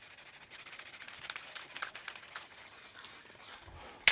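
Aerosol can of white spray paint hissing as paint is sprayed onto a wall, in a few spells with short breaks. A sharp click near the end.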